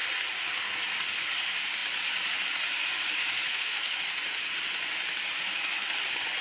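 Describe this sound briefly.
N-gauge model trains running on plastic track, a steady high rolling hiss and whir of wheels and motor.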